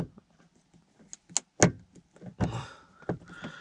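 A screwdriver working the screw of a plastic sun visor bracket in a car's headliner: a few sharp clicks and knocks, the loudest a little under two seconds in, with short bits of scraping between them.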